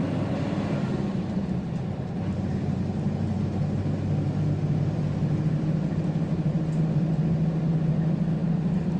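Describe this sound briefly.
PAZ-32054 bus engine heard from inside the cabin as the bus pulls away.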